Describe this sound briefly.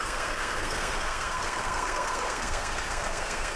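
Town-square ambience: the chatter of many people talking at a distance, with no single voice standing out.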